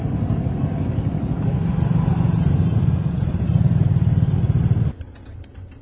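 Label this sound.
motorcycle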